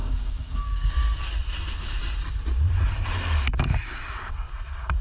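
Wind rumbling on an action camera's microphone while riding down a ski slope, with the hiss of snowboard edges scraping over snow. A sharp knock about three and a half seconds in.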